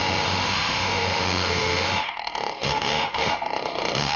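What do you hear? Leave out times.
Two-stroke chainsaw running at full throttle while cutting through a large acacia log, its pitch wavering under load.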